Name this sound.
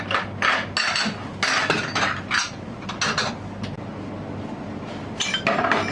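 dishes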